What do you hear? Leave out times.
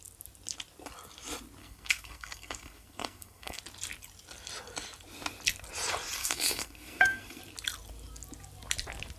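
Close-miked eating of fried chicken: mouth chewing and smacking with many sharp, crunchy clicks.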